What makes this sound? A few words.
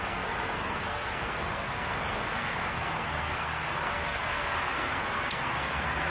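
ambient noise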